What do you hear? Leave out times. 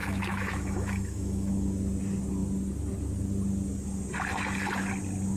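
Gordon setter pawing and splashing in shallow lake water.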